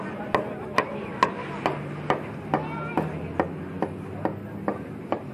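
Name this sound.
adze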